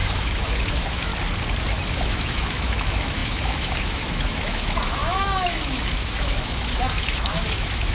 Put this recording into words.
indischer Brunnen im Engelbecken, ehemals Luisenstädtischer Kanal. Der Luisenstädtische Kanal ist ein historischer innerstädtischer Kanal in der Berliner Luisenstadt, der die Spree mit dem Landwehrkanal verband. Er wurde 1852 eröffnet und verlief durch die heutigen Ortsteile Kreuzberg und Mitte. 1926 wurde der Kanal teilweise zugeschüttet und in eine Gartenanlage umgestaltet. Mit dem Mauerbau im Jahr 1961 verlief bis 1989 entlang des nördlichen Teils des Kanals die Grenze zwischen Ost- und West-Berlin. Seit 1991 wird die seit dem Zweiten Weltkrieg zerstörte Gartenanlage abschnittsweise rekonstruiert. indian fountain at Engelbecken, former Louisenstadt canal